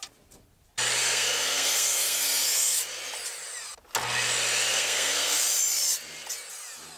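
Electric miter saw crosscutting wooden studs, twice: each time the motor runs up and the blade goes through the wood for about two seconds, then the saw winds down.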